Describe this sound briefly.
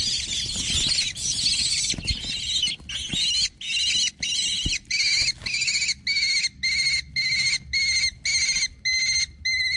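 Kestrel chicks begging as an adult lands in the nest box with a flutter of wings.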